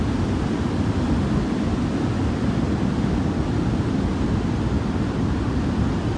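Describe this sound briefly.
Rough sea surf: waves breaking and surging up the beach, a steady, deep rushing noise with no letup.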